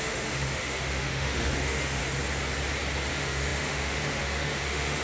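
Concept2 SkiErg's air-resistance fan flywheel whirring steadily as the handles are pulled, with a low hum underneath.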